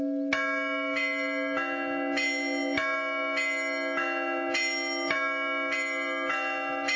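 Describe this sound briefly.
Russian church bells rung from ropes by a single ringer.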